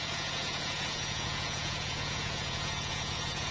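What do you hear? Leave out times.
Band sawmill running steadily while ripping long mahogany timber into boards: a continuous machine hum with a steady high whine from the blade.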